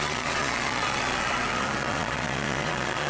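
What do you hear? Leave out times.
Motor-vehicle engine and road noise heard from inside a moving car.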